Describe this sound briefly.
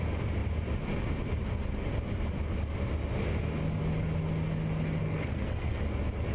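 1961 Chevrolet Corvair Rampside's rear-mounted air-cooled flat-six running steadily at freeway cruising speed, heard inside the cab together with road noise.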